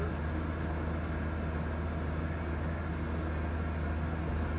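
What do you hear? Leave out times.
Tractor-driven Cloverdale 500T vertical TMR mixer running steadily, its auger turning and processing a load of baleage and corn stalks, over a deep, even drone from the tractor engine.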